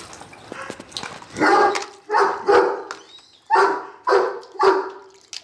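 Fila Brasileiro barking, six loud barks in two groups of three. The dog is agitated at being tied up.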